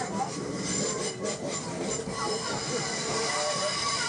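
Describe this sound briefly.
Electric passenger train pulling out of a station, heard inside the carriage: steady running and wheel noise.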